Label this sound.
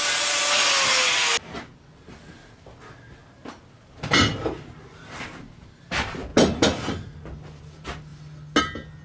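angle grinder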